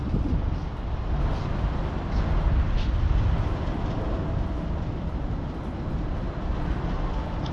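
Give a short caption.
Low, uneven outdoor rumble, heaviest in the bass.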